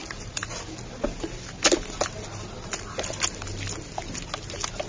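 Hands squishing and slapping wet cement slurry in a plastic bucket: irregular wet squelches and splats, with a louder splat about two seconds in.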